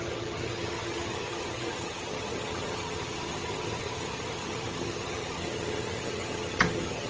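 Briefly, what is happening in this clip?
Steady low electrical hum with several fixed tones.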